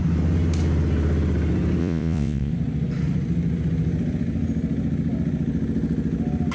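Single-cylinder Supermono racing motorcycle engine running loudly at fairly steady revs, with a fast pulsing exhaust note; it drops away just before the end.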